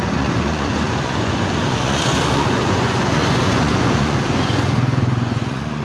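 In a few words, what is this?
motorcycle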